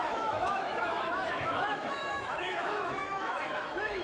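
A ringside crowd of spectators shouting and talking over one another, many voices at once.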